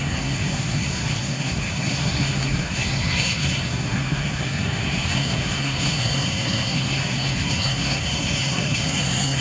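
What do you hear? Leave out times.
A docked ferry's diesel engines running steadily: an unbroken low drone from the exhaust funnel, with a fainter hiss over it.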